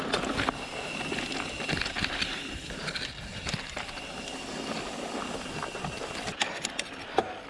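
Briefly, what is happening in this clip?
Mountain bike rolling fast down a dirt trail: knobby tyres crunching over packed dirt and gravel.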